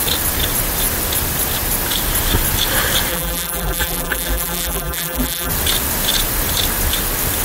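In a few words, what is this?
hoof pick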